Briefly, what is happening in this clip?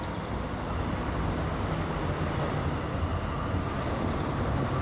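Busy city street traffic with Melbourne trams passing.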